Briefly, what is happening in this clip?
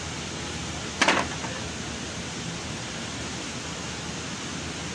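Steady hiss of workshop background noise, with a large shop fan running.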